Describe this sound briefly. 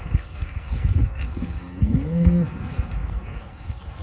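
Cattle mooing as a cow leads her newborn calf away.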